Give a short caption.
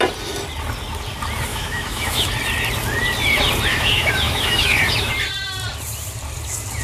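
Rural outdoor ambience: small birds chirping throughout, with goats bleating.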